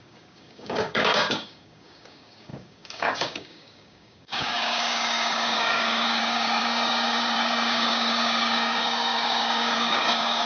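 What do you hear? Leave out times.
A couple of knocks.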